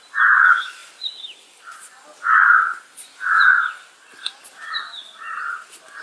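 A bird calling over and over, about five short calls a second or so apart, with fainter high chirps from smaller birds between them.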